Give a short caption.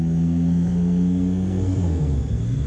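Turbocharged Honda Civic Si's 2.4-litre four-cylinder running on a chassis dyno, rising and falling in pitch through several gear changes.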